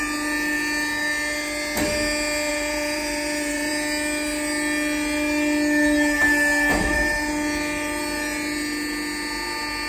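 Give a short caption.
Falach 70 hydraulic briquetting press running as it compresses wood waste into briquettes: a steady pump hum.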